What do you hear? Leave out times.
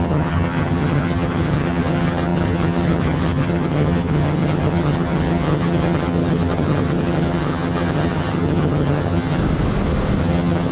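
Wind buffeting the microphone over a motorcycle engine running steadily at road speed.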